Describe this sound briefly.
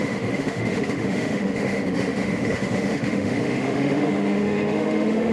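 A car engine running loudly and steadily, with a high whine held above it.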